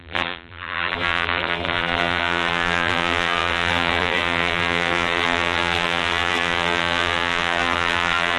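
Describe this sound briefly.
Märklin model train running along its metal M-track, heard close up as a loud, steady rushing whir of motor and wheels.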